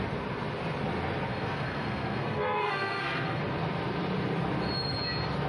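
A vehicle horn gives a short toot about two and a half seconds in, over steady, loud background noise of engines and traffic.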